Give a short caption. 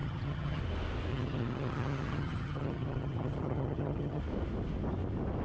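Vehicle travelling along a road.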